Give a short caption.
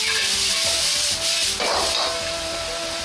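Sausage and vegetables sizzling steadily as they are stir-fried in a wok over high heat, a metal wok ladle stirring and scraping against the pan.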